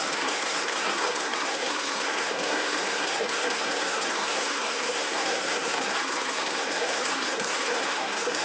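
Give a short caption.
1K62 engine lathe running steadily, a dense mechanical hum and rattle of its geared headstock with several steady tones.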